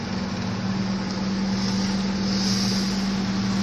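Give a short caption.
Vehicle engine running steadily, heard from inside the cabin as a constant low hum.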